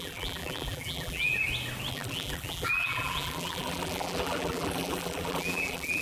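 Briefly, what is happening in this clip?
Wild turkey gobbler gobbling.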